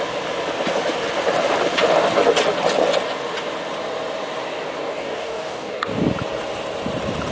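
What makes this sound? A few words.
jeep engine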